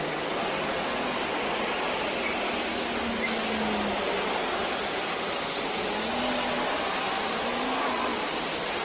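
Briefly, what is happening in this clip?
Steady road-traffic noise, an even hiss with no distinct events.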